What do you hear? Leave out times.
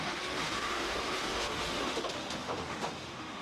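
Motor traffic crossing a railway level crossing: a truck's engine running as it drives over the tracks, with short vehicle horn toots.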